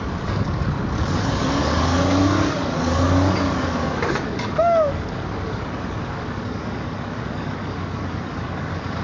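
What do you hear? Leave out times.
Diesel towboat engines rumbling steadily across the water, with a hiss over them.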